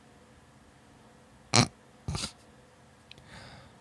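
A man stifling laughter: two short, sharp puffs of breath into a close microphone about half a second apart, then a softer exhale near the end.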